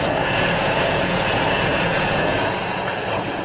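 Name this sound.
sewing machine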